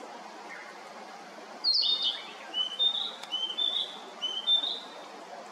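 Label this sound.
bird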